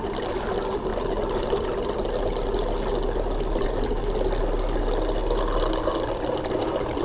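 Petrol pouring steadily from an upturned 3-litre canister through a self-venting safety pour spout into the fuel tank of a Black+Decker BXGNi2200E inverter generator.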